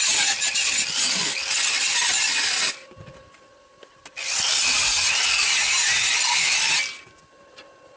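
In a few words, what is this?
angle grinder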